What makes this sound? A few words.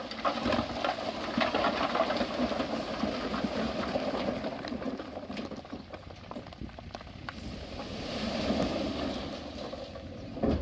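rocks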